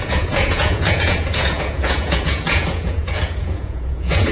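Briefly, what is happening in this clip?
Small brass tap fitting being screwed back into place by a gloved hand: quick light metal clicks and scrapes.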